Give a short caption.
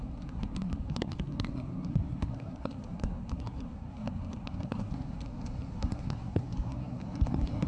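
Rain falling, with scattered sharp drop ticks at irregular moments over a faint patter. Under it runs a low steady engine hum.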